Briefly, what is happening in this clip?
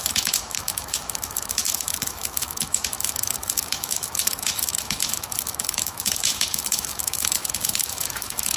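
Wood fire of paper and split firewood crackling in a metal fire pit, with frequent sharp, irregular pops.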